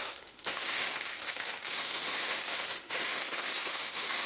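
Clear plastic parts bags full of LEGO pieces crinkling as they are handled and piled on a counter, with a brief pause about three seconds in.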